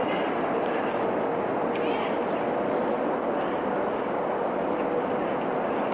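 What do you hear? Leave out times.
Steady rushing noise of movement over snow.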